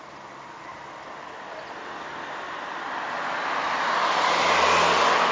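Aircraft passing overhead: a broad rushing noise that swells to its loudest about four and a half seconds in, then fades.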